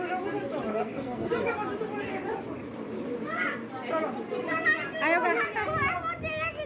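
Several people chatting and talking over one another, with a higher voice rising above the rest near the end.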